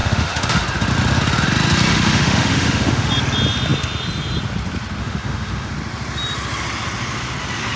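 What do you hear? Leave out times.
Motorcycle running as it rides along a street.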